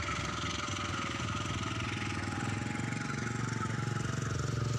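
Passenger coaches of a departing train rolling past close by: a loud, steady running noise of wheels on rail with a rapid, even throbbing underneath that grows heavier near the end.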